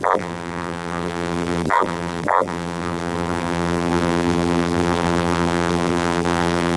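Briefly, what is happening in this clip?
Surf washing onto the beach.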